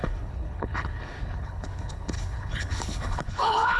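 A single sharp crack of a cricket bat striking the ball a little before the end, after a few lighter knocks, over a steady low rumble of wind on the helmet camera's microphone.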